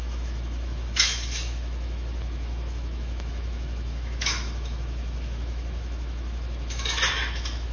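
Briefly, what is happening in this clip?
A spoon and chopsticks clinking now and then against a ceramic soup bowl, over a steady low rumble.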